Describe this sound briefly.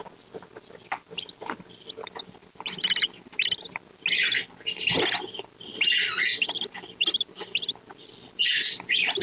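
Budgerigars chirping.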